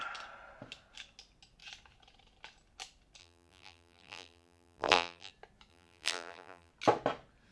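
Steel G-clamps being unscrewed and lifted off clamped metal and fibreglass panels: a scrape at first, then a scatter of metallic clicks and clanks, the loudest about five seconds in.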